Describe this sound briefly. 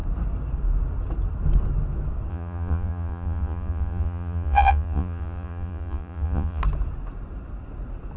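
Road and engine noise inside a moving car, picked up by a dashcam's microphone: a steady low rumble. A few sharp knocks cut through it.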